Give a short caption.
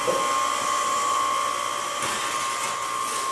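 Wet tile saw's diamond blade grinding through tile, the motor bogging down because the saw is low on water.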